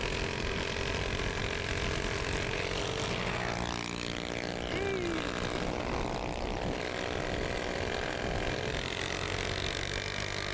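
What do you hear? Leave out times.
Mini bike engine running steadily under way, with wind rushing over the microphone.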